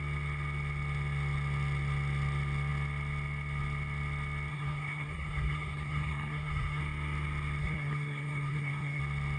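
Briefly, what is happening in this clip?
Flex-wing microlight trike's engine and propeller running steadily in level flight.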